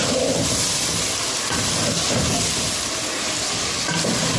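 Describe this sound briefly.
Sliced onions sizzling in hot oil in a pressure cooker over high heat, stirred with a wooden spoon that knocks against the pot a few times.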